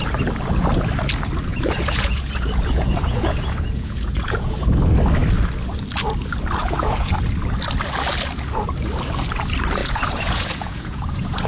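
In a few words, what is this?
kayak paddle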